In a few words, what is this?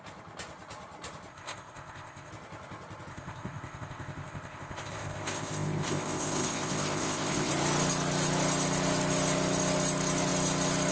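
tiller engine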